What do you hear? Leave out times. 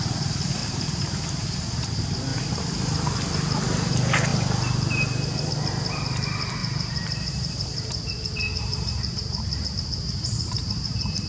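Insects droning steadily at a high pitch, with short high chirps dotted through and a steady low rumble underneath.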